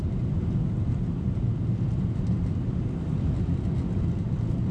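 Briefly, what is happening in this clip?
Steady low rumble of a car's engine and tyres, heard from inside the car as it drives through a long road tunnel.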